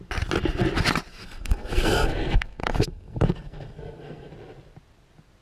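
Hand-held camera being handled: rubbing and scraping on the microphone with several sharp clicks, lasting about four and a half seconds before it dies away.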